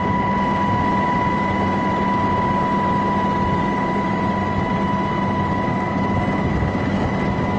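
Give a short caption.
Helicopter cabin noise in flight with the door open: a loud, steady drone of the rotor and engines, carrying a constant high-pitched whine.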